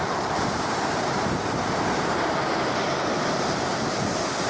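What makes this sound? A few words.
ocean waves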